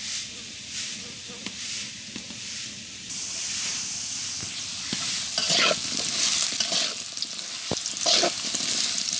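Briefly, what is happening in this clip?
Small potatoes sizzling steadily in hot oil in a black iron wok. A metal spatula scrapes and clinks irregularly against the pan as they are stirred.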